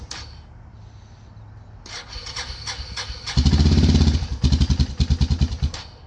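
A Yamaha Bear Tracker ATV's single-cylinder four-stroke engine idling, then revved with the throttle from about two seconds in. It is loudest in the middle and pulses as the revs fall, then drops back to idle near the end.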